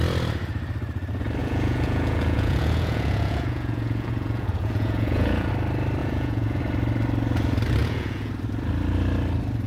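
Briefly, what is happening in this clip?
Quad bike (ATV) engine running steadily at low speed while crawling through dense brush, with a few sharp scrapes and cracks from branches.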